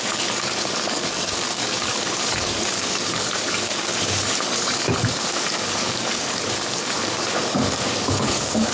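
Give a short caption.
Smoked guinea fowl frying in palm oil in a non-stick pan, a steady sizzle.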